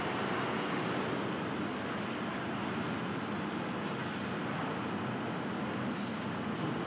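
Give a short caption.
Steady loud din of an asbestos cement sheet production line running.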